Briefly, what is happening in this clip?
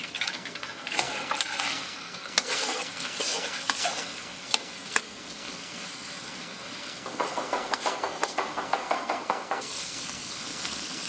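Eggplant and onion stir-frying in oil in a wok over a gas burner: a steady sizzle, with a metal utensil repeatedly scraping and clattering against the pan.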